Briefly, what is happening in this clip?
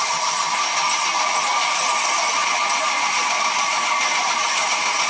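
Large sawmill band saw running with a steady machine whine while a log is fed through its blade.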